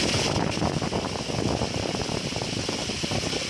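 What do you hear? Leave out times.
Pumped water jetting from a pipe outlet and splashing into a nearly full metal rooftop water tank.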